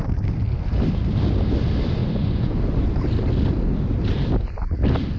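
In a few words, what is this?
wind noise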